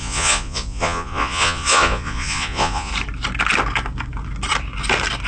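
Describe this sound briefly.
Handling noise from small computer parts: scattered light clicks, taps and scraping.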